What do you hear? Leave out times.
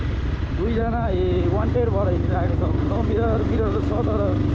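Crossfire dirt bike engine running steadily as it is ridden along the road, with wind and road noise on the microphone.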